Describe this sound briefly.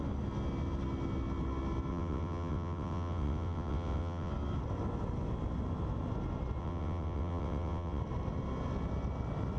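Motorcycle engine at racing speed, its pitch rising and falling as the revs change through the corners, with heavy wind noise buffeting the onboard camera's microphone.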